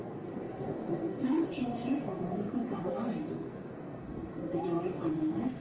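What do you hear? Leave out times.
Hanshin electric train running along the track, heard from inside the driver's cab as a steady rumble of wheels and motors.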